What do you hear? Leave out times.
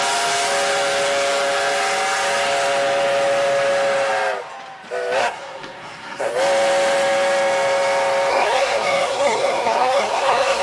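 Step-top five-chime steam whistle on FWWRR steam locomotive 2248, sounding a chord of several steady tones in separate blasts.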